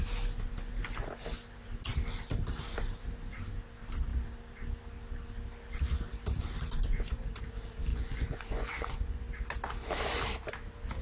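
Typing on a computer keyboard: key clicks in short spells, with a brief hiss near the end.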